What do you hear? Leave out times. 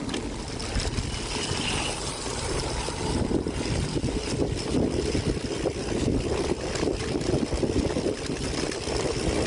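Wind noise on the microphone of a moving bicycle.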